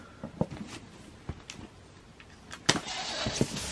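A cardboard shoebox being handled: a few light knocks and taps, a sharp click just before three seconds in, then about a second of rustling and scraping as the box is moved.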